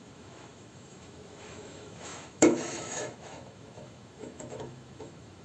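A small plastic toy figurine set down on a wood-grain tabletop with a sharp tap about two and a half seconds in, followed by a short scraping rub and a few lighter taps and rubs as it is handled on the surface.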